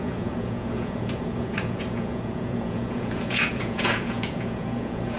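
Plastic snack bag crinkling in the hands in a few short, faint rustles, the loudest about three and a half seconds in, over a steady low hum.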